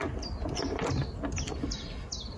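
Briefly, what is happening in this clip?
Loose saw chain clicking and rattling against a chainsaw's guide bar and drive sprocket as it is worked into the bar groove and around the sprocket by hand: irregular metallic clicks and knocks.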